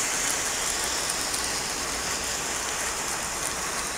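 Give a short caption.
Steady rain falling on wet pavement and ground.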